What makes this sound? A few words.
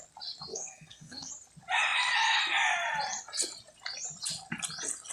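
rooster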